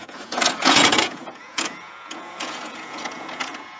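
Videotape player mechanism: a few clicks and a louder clattering whirr about half a second in as a tape is loaded and starts to play, then a faint steady hum with a thin whine.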